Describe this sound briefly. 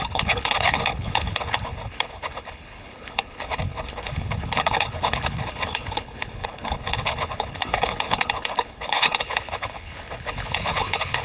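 Mountain bike clattering along a rough trail: a dense, irregular run of clicks, knocks and rattles from tyres, chain and frame over a low rumble, with a few sharper knocks.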